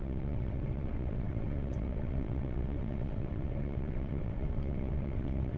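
Steady low rumbling background noise with no distinct events.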